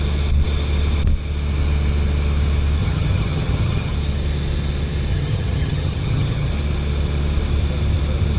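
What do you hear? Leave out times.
Steady in-cabin drone of a Cessna 172SP Skyhawk in flight: its four-cylinder Lycoming engine and propeller at a constant power setting, with airflow noise.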